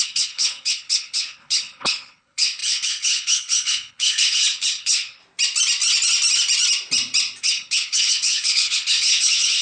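A flock of green-cheeked conures screeching: rapid, harsh, high calls, several a second, with two short breaks. The racket is set off by a person having just come into the room; the birds are otherwise quiet.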